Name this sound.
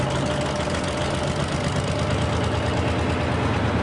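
diesel engine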